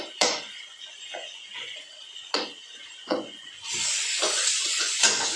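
A cooking utensil knocking and scraping against a kawali (frying pan) while tomatoes are stirred and mashed in it: sharp clacks at uneven intervals. About three and a half seconds in, a loud steady hiss comes in and stays.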